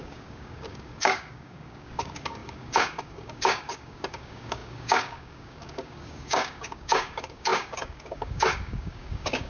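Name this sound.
hand tools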